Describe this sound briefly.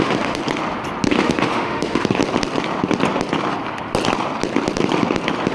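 Pistol gunfire from a line of shooters firing at once: many sharp shots overlap into a dense, continuous crackle.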